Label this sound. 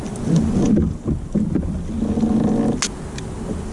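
kayak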